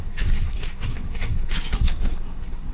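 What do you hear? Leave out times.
Computer keyboard typing in several short runs of keystrokes, over a low steady hum.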